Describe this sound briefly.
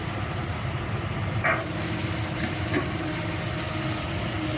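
Kobelco SK350 tracked excavator's diesel engine running steadily under hydraulic load while its Movax sheet-piling attachment handles a steel sheet pile.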